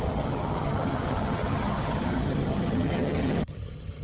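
Steady vehicle and road noise with a low rumble, growing a little louder and then cutting off abruptly near the end.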